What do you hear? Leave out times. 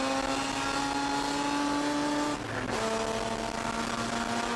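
A 1982 Mazda RX-7's rotary engine, heard from inside the cabin, running hard on track. Its pitch climbs through the gears and drops suddenly at several upshifts.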